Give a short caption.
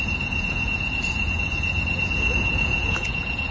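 Crickets and other grass insects singing steadily at night, a continuous high-pitched chorus over a faint low rumble.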